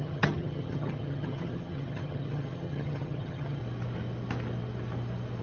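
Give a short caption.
Metal spatula tapping and scraping on a stainless-steel rolled-ice-cream cold plate while spreading the ice cream and scoring it into strips.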